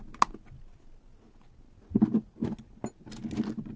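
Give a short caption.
Hands handling a 3D-printed plastic case with a circuit board inside.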